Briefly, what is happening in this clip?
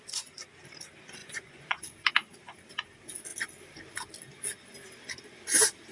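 Close-up eating sounds: noodles slurped and chewed, with scattered light clicks and clinks of wooden chopsticks against a ceramic plate.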